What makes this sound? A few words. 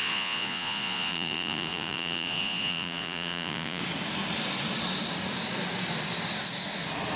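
jet engine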